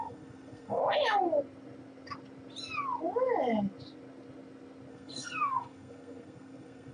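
Four-week-old kittens mewing: several short, high mews that fall in pitch, and two lower, longer meows, about a second in and about three and a half seconds in.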